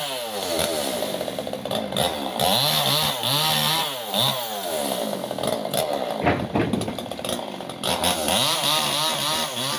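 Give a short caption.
Two-stroke chainsaw running continuously while cutting sengon laut (albizia) wood.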